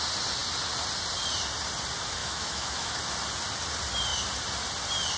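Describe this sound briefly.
Wind rustling through a leafy tree in a steady hiss.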